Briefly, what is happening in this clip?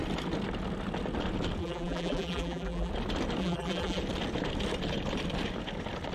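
Mountain bike on Schwalbe Tough Tom tyres riding over a rocky gravel trail: a steady low rumble of wind and rolling tyres, with scattered sharp knocks and rattles as the bike hits rocks.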